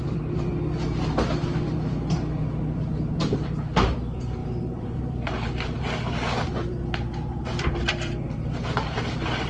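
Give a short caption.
Kitchen handling noises at a stove: scattered clicks and knocks of cookware, utensils and food packaging being handled, over a steady low hum.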